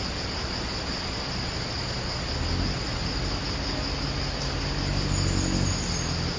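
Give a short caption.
Steady high-pitched insect drone from crickets or cicadas in the forest.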